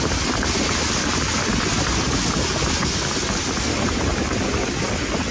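Steady rushing noise of a car driving, with wind buffeting the microphone at the open side window and scattered light ticks.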